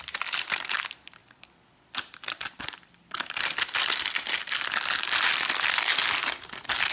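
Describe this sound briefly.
Plastic Hot Wheels Mystery Models blind-bag pouch crinkling loudly as it is handled and torn open by hand, in two long spells of crackling.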